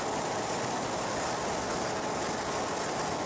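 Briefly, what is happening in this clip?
Flying boat with a caged pusher propeller in steady flight: its engine and propeller running at a constant pitch, with airflow noise rushing over the microphone.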